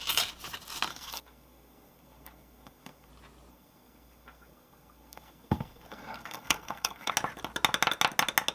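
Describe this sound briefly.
Kitchen handling sounds as a protein shake is made in a drinking glass: scattered knocks and rustles.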